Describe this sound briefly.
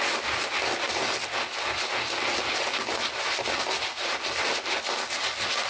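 Merkur 34C double-edge safety razor with a Voskhod blade cutting through two days' stubble on a lathered cheek: a dense, crackling scrape of repeated short strokes.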